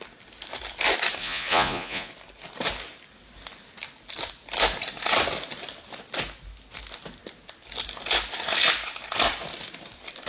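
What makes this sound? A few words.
card pack wrapper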